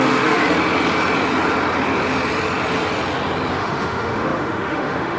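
A motor vehicle passing close by and fading away, its engine hum dying down over several seconds against steady street noise.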